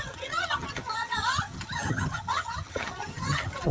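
High-pitched voices, which sound like children, chattering and calling out. There is a dull low thump about two seconds in and a louder one just before the end.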